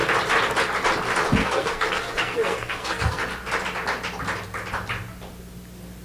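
Audience applause thinning out and fading away, dying out about five seconds in.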